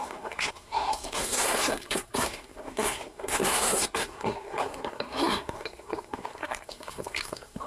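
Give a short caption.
Close-miked eating of jjajangmyeon (black bean noodles): several drawn-out noodle slurps, with wet chewing and smaller mouth sounds in between.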